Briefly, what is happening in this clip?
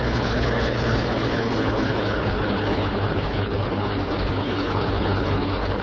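Paramotor's engine and propeller running steadily in flight, close to the microphone.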